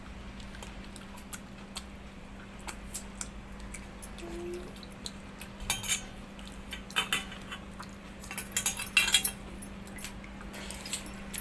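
Scattered light clinks and jingles of bangles and fingers against a stainless-steel bowl as a hand scoops watered rice. They come thickest around five and a half seconds in and again around nine, over a faint steady hum.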